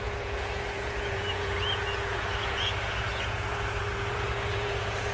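Steady outdoor background: a low rumble with a constant droning hum, and a few short high chirps about two to three seconds in.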